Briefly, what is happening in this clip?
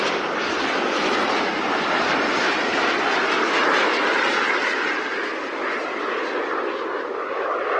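Fixed-wing aircraft engine noise from a display flight: a loud, fairly steady rush.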